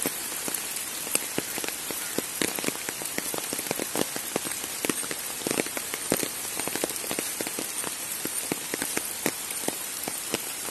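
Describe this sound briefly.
Steady rain falling on trees, leaves and grass.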